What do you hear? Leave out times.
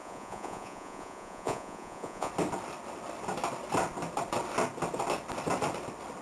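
Kitchenware being handled.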